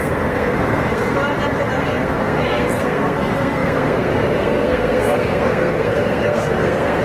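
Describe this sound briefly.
Steady roar of a glassblowing furnace's gas burner, running evenly throughout, with people talking under it.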